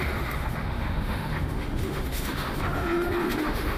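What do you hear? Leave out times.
Pit bull panting steadily, close up.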